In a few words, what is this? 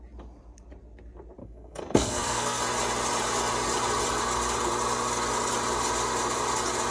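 water dispenser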